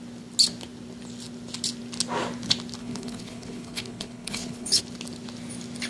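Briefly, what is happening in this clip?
Baby squirrel, about six to seven weeks old, suckling from a feeding bottle's nipple.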